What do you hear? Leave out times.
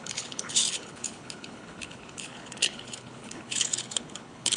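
Small, scattered metallic clicks and light scrapes as a thin pick works inside the float valve seat bore of a Walbro WF-7 carburetor to free a tiny brass gasket, with the metal carburetor body clinking now and then as it is turned in the hands.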